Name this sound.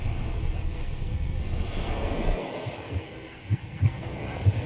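surf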